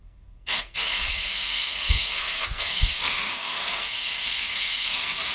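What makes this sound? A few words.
air blow gun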